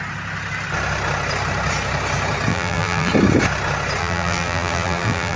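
A steady low engine hum that gets a little louder about half a second in, with one short low thump near the middle.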